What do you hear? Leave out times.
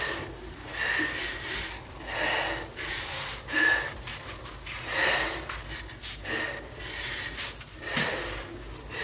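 Heavy breathing of a person working out with dumbbells.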